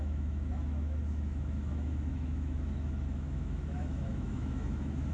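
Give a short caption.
Party boat's engine droning steadily inside the galley cabin, a loud low hum under faint background chatter.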